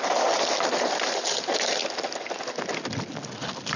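Mountain bike rolling over a dirt trail: knobby tyres crunching on dirt and gravel with a run of rattling clicks, loudest in the first second and then fading away.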